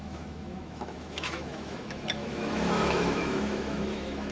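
A few light metal clicks as a stove's brass gas jet is threaded onto the burner pipe by hand and an adjustable wrench is fitted onto it, over a steady low hum. A broad rushing noise swells and fades around the middle.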